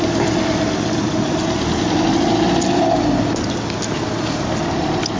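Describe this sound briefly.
Road traffic on a city street, cars passing in a steady wash of noise, with indistinct voices of people talking.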